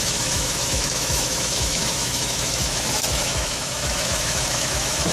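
Chicken and spinach curry sizzling steadily in a pot as chopped turnip pieces are tipped in.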